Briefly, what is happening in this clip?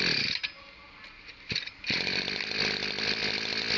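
Makita 25 cc two-stroke brush cutter engine running.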